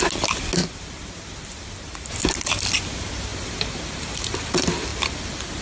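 Thin knife blade shaving slices off a translucent yellow bar of soap, making crisp, crunchy crackles in three short bursts: near the start, about halfway, and near the end.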